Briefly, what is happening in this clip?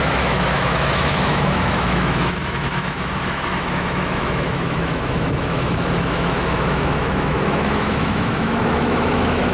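Large diesel buses driving past close by, their engines running over steady road noise.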